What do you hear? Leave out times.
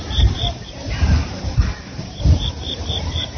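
Insect chirping in the grass.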